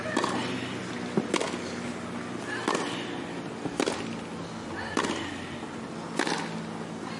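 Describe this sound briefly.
A tennis rally.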